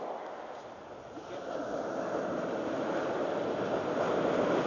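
Sea waves washing in: a steady rush that dips about a second in, then swells again and is loudest near the end.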